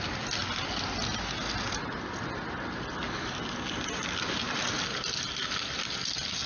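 Rail King battery-powered toy train running on its plastic track, a steady rattle with quick clicking from the wheels on the rails. The clicking grows busier and louder about halfway through as the train passes close by.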